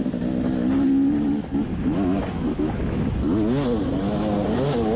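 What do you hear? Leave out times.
Off-road dirt bike engine revving up and down as it is ridden, its pitch rising and falling again and again through the gears, with wind buffeting the microphone.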